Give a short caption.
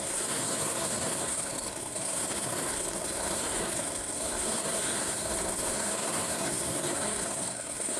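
Old black Butterfly sewing machine driven by an add-on electric motor, stitching at speed with a high motor whine and the fast clatter of the needle mechanism.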